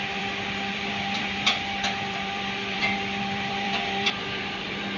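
Steady hum of running cement-plant machinery, with a few sharp metallic clicks as a spanner works on the bolts of a rotary cement packer's impeller housing. A higher tone in the hum drops out about four seconds in.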